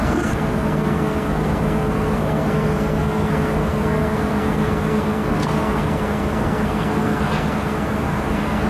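Inland cargo ship's engine running steadily while manoeuvring, a low hum with a faint higher tone held over it.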